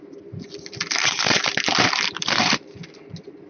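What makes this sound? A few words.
foil wrapper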